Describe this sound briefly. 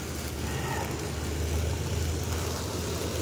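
Heavy downpour.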